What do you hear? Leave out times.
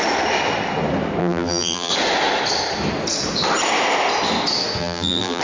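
Squash rally: the rubber ball cracking off rackets and smacking the walls and floor in a run of sharp, echoing hits, with shoes squeaking on the wooden court floor between them.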